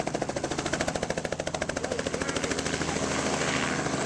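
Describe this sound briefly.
Small two-bladed helicopter lifting off and flying away.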